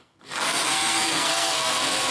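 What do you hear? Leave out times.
Small electric motors of a homemade foam-sheet mini quadcopter running with a high whine and buzz, their pitch rising and falling as the throttle changes, while the drone fails to lift off.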